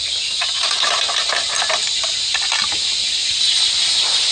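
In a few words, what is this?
saw chain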